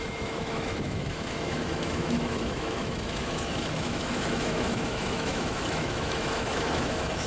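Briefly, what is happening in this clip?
ČKD T669 (class 770) diesel locomotive passing close by, its six-cylinder diesel engine running as a dense, steady mechanical noise with a faint steady tone through it.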